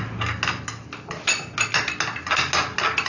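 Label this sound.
spoon and bowl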